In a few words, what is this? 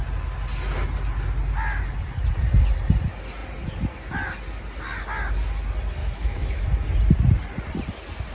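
bird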